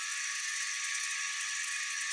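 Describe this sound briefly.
Steady chorus of night insects, a high-pitched shrill hiss with a faint chirping repeating at an even pace underneath.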